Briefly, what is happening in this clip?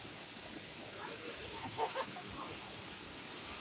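Steady rush of the Dry Falls waterfall.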